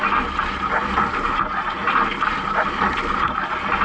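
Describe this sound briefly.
Water jets from a Siemens dishwasher's spray arms spraying and splashing over the dishes and racks inside the tub during the wash cycle: a steady rush of water.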